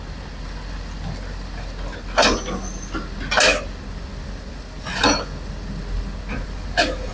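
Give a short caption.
Hitachi hydraulic excavator working, its diesel engine running with a steady low drone. Six sharp clanks and knocks at irregular intervals punctuate it as the bucket digs and rakes earth at the top of a cliff face.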